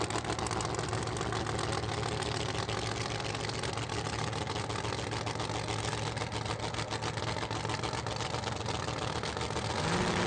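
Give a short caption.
Supercharged, methanol-burning 511ci Hemi V8 of a 1970 Chevelle doorslammer idling steadily.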